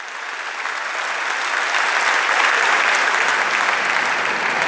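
Crowd applauding, many hands clapping together; it swells over the first couple of seconds and eases off slightly near the end.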